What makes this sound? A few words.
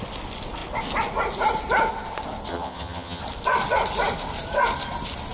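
dog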